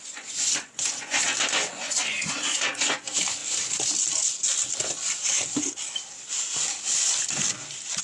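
Pieces of corrugated cardboard being handled and shifted over each other and the tabletop: an irregular run of scrapes, rustles and light taps.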